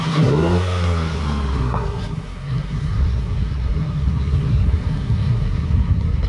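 2016 Subaru WRX's turbocharged flat-four engine running as the car backs out, with a short rev about half a second in, then a steady low drone at crawling speed.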